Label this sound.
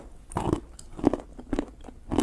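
chalk chewing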